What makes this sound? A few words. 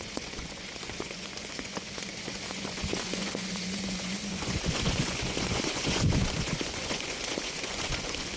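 rain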